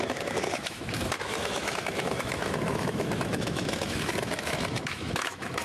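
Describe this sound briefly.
Skateboard wheels rolling on smooth concrete, with repeated clacks of the tail and deck striking the ground during flatland tricks.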